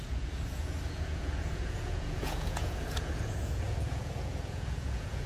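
Steady low rumble of wind buffeting the microphone, with a few brief rustles or clicks about two and a half seconds in.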